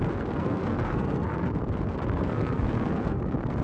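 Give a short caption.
Twin turboprop engines of an ATR 72-600 airliner (Pratt & Whitney PW127M) running as it moves along the runway, with wind on the microphone.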